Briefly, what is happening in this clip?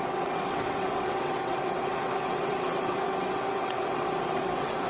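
A Selco two-ram cardboard baler running: its hydraulic power unit gives a steady whine over a loud hiss while the ram pushes finished bales out.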